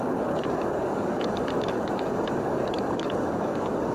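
Steady rushing of fast river current below a dam, with a few faint scattered clicks over it.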